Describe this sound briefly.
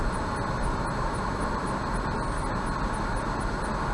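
Steady road and tyre noise with engine hum from a car cruising at about 73 km/h, heard from inside the car.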